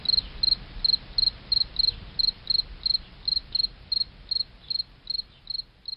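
A cricket chirping in a steady rhythm, about three short chirps a second, over a low background rumble, the whole fading away near the end.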